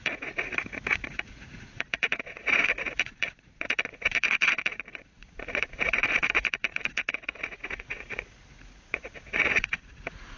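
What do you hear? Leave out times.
Bicycle ride heard from a handlebar-mounted camera: irregular rattling and knocking from the bike and mount over the uneven path, with bursts of noise.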